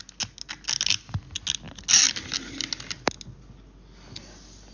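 Handling noise from a phone being moved and set in place: a run of clicks, scrapes and rustles, the loudest a scrape about two seconds in and a sharp click a little after three seconds, then quieter.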